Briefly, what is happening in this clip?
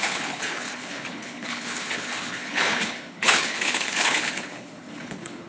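Plastic carrier bags and paper food packaging crinkling and rustling as takeaway food is unpacked by hand.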